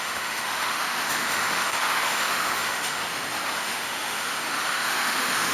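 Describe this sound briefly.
HO-scale model train rolling along the track, heard from a camera car riding on it.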